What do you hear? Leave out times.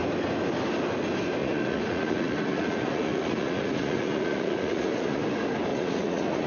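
Freight train's autorack cars rolling slowly past, a steady loud rumble of wheels on rail with clickety-clack over the joints.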